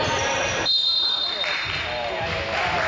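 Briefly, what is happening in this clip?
Indoor basketball game: a ball bouncing on the court and players calling out in a reverberant gym.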